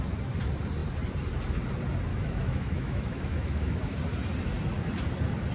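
Steady low rumble of city street traffic.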